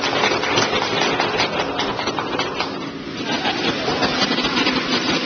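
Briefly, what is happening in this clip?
Commercial wok range and kitchen extractor running with a loud, steady noise.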